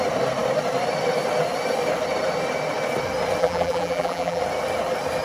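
Breville Barista Express's built-in conical burr grinder grinding coffee beans straight into the portafilter. It is a steady motor whir with a grinding hum, cutting off suddenly near the end as the automatic double dose finishes.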